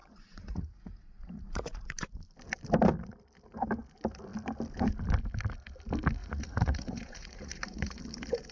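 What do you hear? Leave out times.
Muffled underwater noise picked up by a camera in a waterproof housing: water surging and rushing against the housing, with irregular knocks and bumps.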